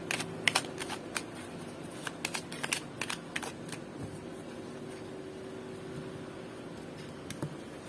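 Oracle card deck being shuffled by hand: a quick run of card flicks and slaps in the first few seconds, quieter in the middle, then a few more near the end.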